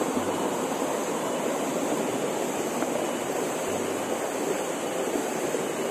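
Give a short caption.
Water rushing and splashing over rocks in a small stream cascade: a steady rush without pauses.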